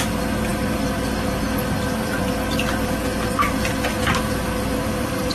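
Reef aquarium's circulation running: a steady hum of its pumps with a few drips and trickles of water, the loudest two close together near the end.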